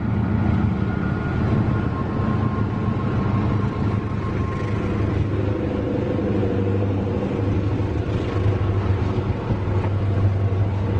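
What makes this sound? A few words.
passenger train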